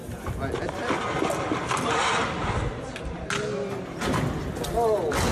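Irregular knocks and clicks from a bipedal humanoid robot being handled and stepping on a hard floor, a few seconds apart, under faint voices.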